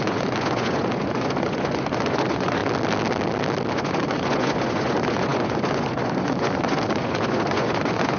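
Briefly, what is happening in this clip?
Steady rushing of wind on the microphone mixed with the rumble of a folding kick scooter's small wheels rolling fast on asphalt, unchanging throughout.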